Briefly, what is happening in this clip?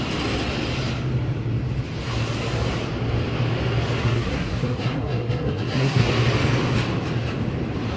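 Container freight train's wagons rolling past close by.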